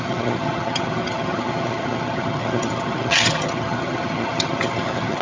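A steady low mechanical hum from a running machine, with a sharp click a little past halfway and a quick run of metallic clicks near the end as the trigger valve and spring are pulled from a Porter-Cable FN250C finish nailer with pliers.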